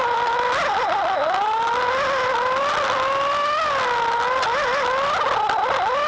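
Slot car's small electric motor and gears whining, heard from on board the car. The pitch rises and falls as the car speeds along the straights and slows for the bends, and it wavers and dips twice, about a second in and again near the end.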